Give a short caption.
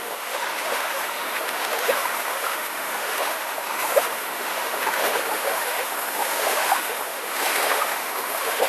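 Small waves lapping and washing up on a sandy lakeshore.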